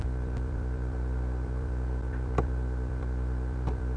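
Steady electrical mains hum in the recording, with a couple of faint clicks about two and a half and four seconds in.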